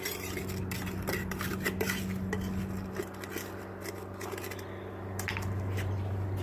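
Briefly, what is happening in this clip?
Small metal hand tool scraping and clinking against concrete and grit inside a hole cored in a concrete slab, clearing it out.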